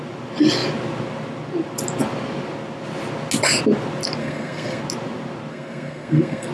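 Incidental sounds of a person signing in a quiet small room: scattered soft clicks and taps of hands and lips, and a few short breathy puffs, the busiest stretch a little past the middle, over a faint steady hum.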